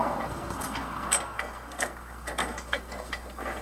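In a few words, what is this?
ratchet wrench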